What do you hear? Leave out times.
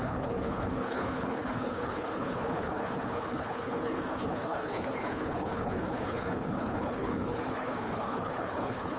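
A river cruise boat's engine running steadily, heard from inside the boat as a constant hum under a wash of noise.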